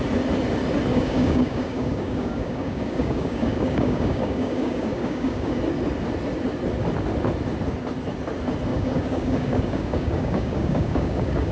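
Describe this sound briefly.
Heritage passenger train running along the track, heard from an open carriage window: the wheels click over the rail joints under a steady rumble.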